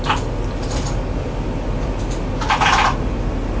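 Computer keyboard keystrokes: a few scattered key clicks, then a short run of several keys about three seconds in, over a low steady hum.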